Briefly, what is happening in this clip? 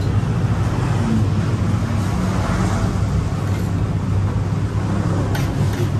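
Steady rumble of road traffic, with a few short clinks of a metal spoon scraping rice off a large ceramic platter.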